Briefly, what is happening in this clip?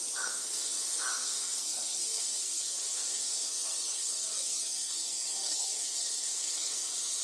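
Cicadas droning steadily in a dense, high-pitched hiss.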